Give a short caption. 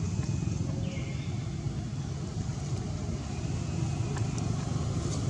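Steady low outdoor rumble.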